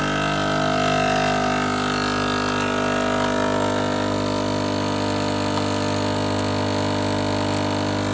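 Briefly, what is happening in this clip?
Breville/Sage espresso machine's vibratory pump running a single-shot program.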